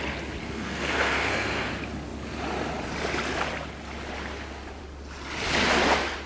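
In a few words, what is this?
waves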